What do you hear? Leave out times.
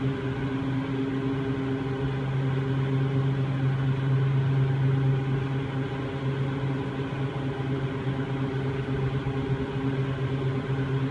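Steady low mechanical hum of a machine running, a constant drone with a few fainter higher tones above it. It swells and eases slightly in level but does not stop.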